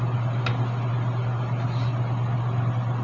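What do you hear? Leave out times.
Kitchen knife chopping bottle gourd on a wooden cutting board.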